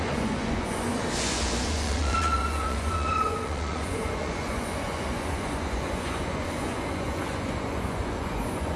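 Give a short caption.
Electric multiple-unit commuter train running past on electrified main-line track.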